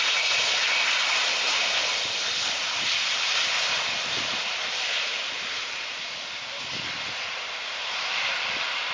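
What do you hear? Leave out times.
Twin jet engines of an Airbus A320-family airliner landing and rolling out on the runway.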